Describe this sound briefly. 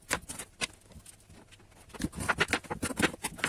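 Kitchen knife peeling and cutting a pumpkin on a plastic cutting board: irregular knocks of the blade on the board, with a couple of longer stretches of rasping as the blade saws through the rind and flesh.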